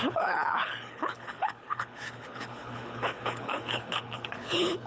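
A small dog play-biting and scuffling at a person's hand: rustling of fur and bedding and scattered clicks, with a few short rising squeaky vocal sounds in the first two seconds.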